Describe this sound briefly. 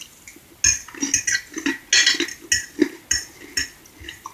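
A metal fork clinking and scraping on a plate while food is eaten, with close chewing and mouth sounds between the strokes.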